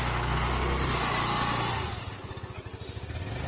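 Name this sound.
scooter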